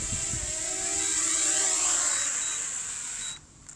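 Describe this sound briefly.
DJI Mini 2 drone's propellers whining as it hovers and descends close by, growing louder for a moment.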